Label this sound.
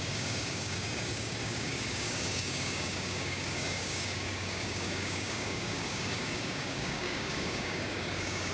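freight train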